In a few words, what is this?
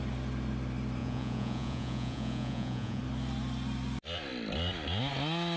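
tractor, chainsaw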